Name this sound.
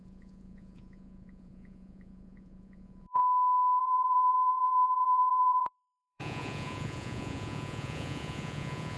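car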